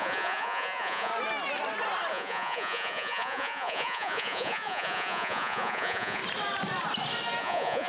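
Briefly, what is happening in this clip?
Indoor basketball game sounds: a ball bouncing, sneakers squeaking on the hardwood court and players and spectators calling out.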